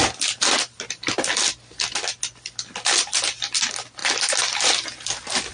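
Rummaging through makeup things for a makeup brush: an irregular run of rustling and light clattering with short pauses, which stops shortly before the end.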